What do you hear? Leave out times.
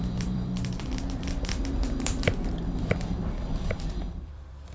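Kitchen knife slicing garlic cloves against a wooden cutting board: a quick run of small taps and clicks, with a low steady hum underneath.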